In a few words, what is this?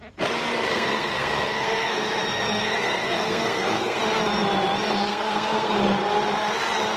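chainsaw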